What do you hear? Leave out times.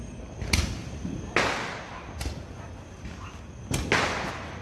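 Consumer fireworks going off.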